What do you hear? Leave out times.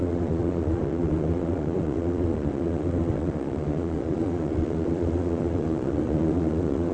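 Steady rushing of wind and breaking sea surf, an even, unbroken noise.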